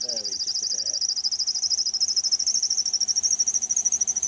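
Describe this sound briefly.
Myford lathe spindle running while a twist drill cuts through the bore of a steel collet chuck holder.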